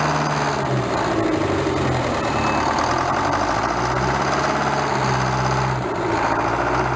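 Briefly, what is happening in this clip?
Engine of a car-crushing machine running and revving up and down over and over as its hydraulic arms are worked, with a few knocks.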